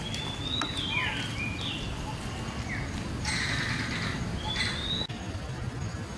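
Several short, high chirping animal calls, some sliding down in pitch, over a steady low background rumble, with one sharp click about half a second in.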